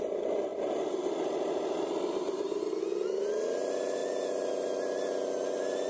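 Motor sound of a radio-controlled miniature dump truck as it tips out a load of mud, dipping slightly in pitch and then holding at a steady pitch from about four seconds in.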